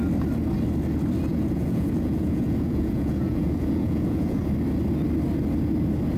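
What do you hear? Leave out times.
Steady low roar of a Boeing 737-800 in flight, heard inside the cabin: its CFM56 turbofan engines and the rushing air around the fuselage.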